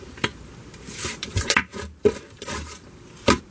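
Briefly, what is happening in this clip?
Lilac butter slime being squished, folded and stretched by hand, making irregular sticky clicks and pops, some in quick clusters.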